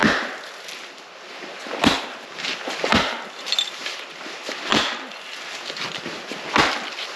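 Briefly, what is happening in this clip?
Axe chopping into a frozen fir trunk.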